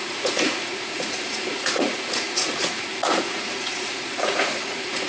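Scattered light clicks and taps of plastic Easter eggs and small items being handled, with one sharper click about three seconds in, over a faint steady hum.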